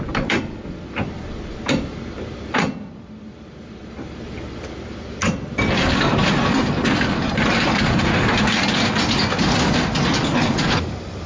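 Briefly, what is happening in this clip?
Safety chains clinking and sharp metal knocks as a disc ripper is hitched to a pickup truck.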